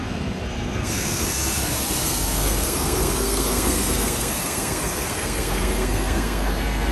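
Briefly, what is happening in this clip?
Steady outdoor din from a large railway-station construction site: a low rumble with a mix of machinery and rail-traffic noise.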